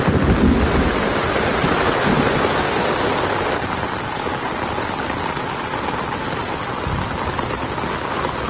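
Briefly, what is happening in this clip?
Steady, dense rainfall.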